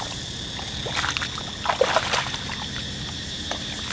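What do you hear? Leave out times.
Shallow muddy paddy water sloshing and splashing in irregular bursts as a person wades and gropes through it by hand, over a steady high whine.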